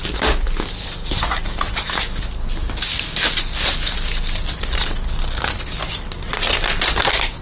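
Paper and packaging rustling and crinkling as the contents of a box are handled, with a sharp knock about half a second in and louder paper handling near the end.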